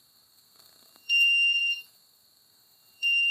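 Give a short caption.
Berryclip board's buzzer sounding Morse code for the letter B.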